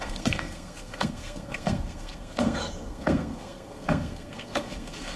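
Wooden pestle pounding peanuts in a tall wooden mortar (pilão), eight strokes at a steady pace of about one every three quarters of a second, each a short knock. The peanuts are being crushed down so that no whole pieces are left.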